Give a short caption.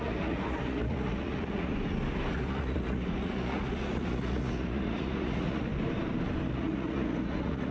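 R143 subway car running on the rails and slowing into a station. Steady wheel-on-rail rumble, with the propulsion whine falling in pitch as the train brakes.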